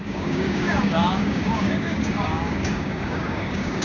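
Passenger train coaches rolling past close by, a loud steady rumble with a low hum, with voices heard over it.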